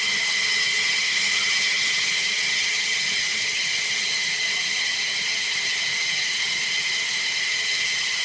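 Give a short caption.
F-15E Strike Eagle's twin jet engines running on the ramp, a steady high-pitched whine made of several held tones.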